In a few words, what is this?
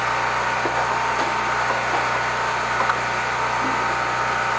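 pressure washer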